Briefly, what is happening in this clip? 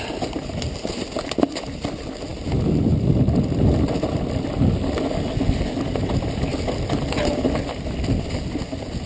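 A mountain bike ridden fast down a rocky dirt trail: a continuous rumble of tyres and frame over the rough ground, with scattered rattles and knocks and wind noise on the camera microphone. The rumble swells and eases as the terrain changes.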